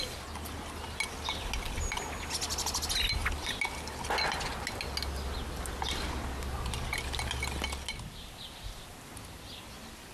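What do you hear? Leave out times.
A metal spoon clinking and scraping against a glass bowl, stirring an oil and spice marinade and mixing it into raw chicken legs, in a long irregular string of sharp clinks.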